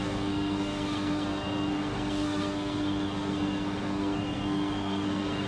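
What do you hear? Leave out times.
HOMAG CENTATEQ CNC machining centre running through a machining cycle on a cabinet panel.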